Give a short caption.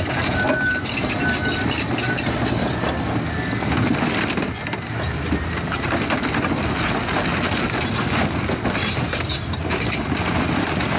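Caterpillar crawler bulldozer running over a car, its diesel engine labouring while sheet metal and glass crunch and crack under the tracks.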